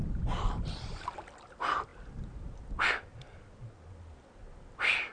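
A man's sharp, forced breaths, four in all about a second or two apart, as he lowers himself into icy lake water: cold-shock breathing. A low rumble sits under the first breath or so.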